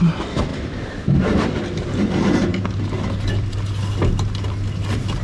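A coil spring being hooked into a loader wagon's knife bank by a gloved hand: scattered small metallic clicks and rustling of cut grass. A steady low hum comes in about a second in.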